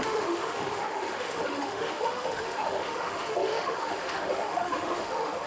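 Water running and gurgling.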